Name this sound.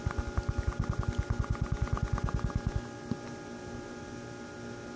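gold pan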